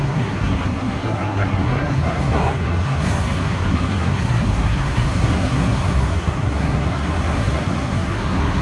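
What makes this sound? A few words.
street traffic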